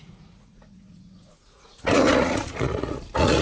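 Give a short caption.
African buffalo bellowing.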